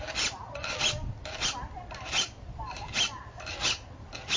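A hand file drawn across the teeth of a saw to sharpen it, about eight even strokes, roughly one every three-quarters of a second.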